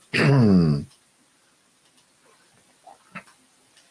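A man clearing his throat: a rough rasp, then a short grunt that falls in pitch and is over about a second in. A single faint click follows near the end.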